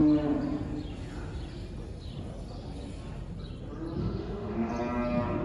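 Cattle mooing: one call trails off in the first second, and another starts about four seconds in and lasts nearly two seconds.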